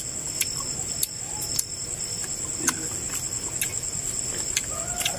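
Night insects trilling steadily in one high, continuous tone, with a series of short, sharp clicks through it.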